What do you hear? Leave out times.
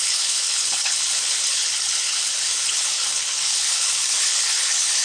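Country-style pork ribs sizzling steadily as they sear in the hot pot of a Ninja slow cooker on its stovetop setting, with a couple of faint ticks. The sizzle is the sign that the pot is nice and hot, ready for searing.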